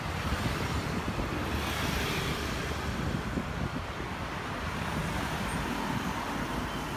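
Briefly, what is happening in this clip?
Road traffic on a city street.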